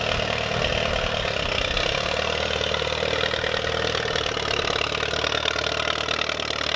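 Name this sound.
tractor engine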